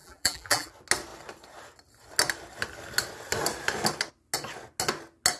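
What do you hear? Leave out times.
A metal spoon clinking and scraping against a bowl as tea is spooned into crumbled cookie and stirred in. It starts with a few scattered taps.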